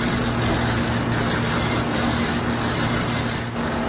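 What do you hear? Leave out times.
Small RC servos of a pan-tilt camera mount whirring in short, irregular bursts as the camera head is panned and tilted, over a steady low hum.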